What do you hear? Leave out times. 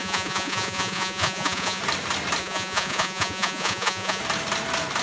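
Wire-fed automatic screw-making machine (a cold heading machine) running.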